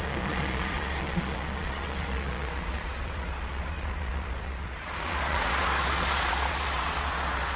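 Light rail trains passing at a road crossing: a steady rumble with faint high wheel tones that fade out after about three seconds. About five seconds in the sound cuts to a road, where a passing truck swells into a rush of tyre noise and then eases.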